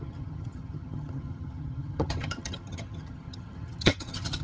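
Small clicks and rattles of wire connectors and tape being handled, with a sharp click and a quick cluster of clicks about four seconds in as a pair of scissors is taken up, over a low steady rumble.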